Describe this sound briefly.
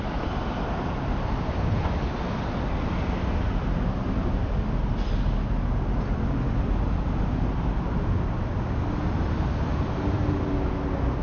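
City street traffic: a steady rumble of passing cars and buses, swelling louder a few times as vehicles go by.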